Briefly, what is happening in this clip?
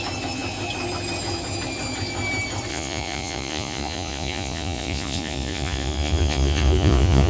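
Hotpoint Ultima WT741 washing machine coming down from spin, its motor whine falling in pitch.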